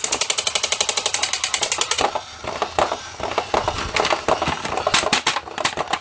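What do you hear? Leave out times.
Battery-operated crawling-soldier action figure with a rifle clicking rapidly and evenly as its motor mechanism runs.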